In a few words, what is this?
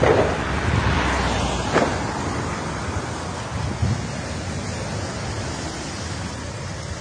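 wind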